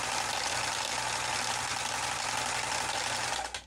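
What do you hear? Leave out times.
Vintage Brother Pacesetter XL703 home sewing machine running steadily while sewing a decorative stitch.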